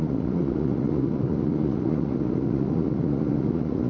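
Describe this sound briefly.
Airliner cabin noise in cruise flight: a loud, steady rumble of engine and airflow that does not change.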